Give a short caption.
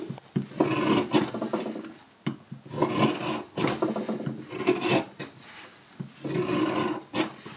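A curved carving blade cutting out the bowl of a wooden spoon.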